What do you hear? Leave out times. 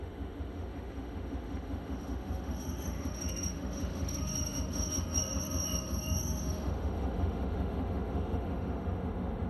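421 class diesel-electric locomotive 42103, its EMD V16 two-stroke diesel running as it creeps forward with its carriages.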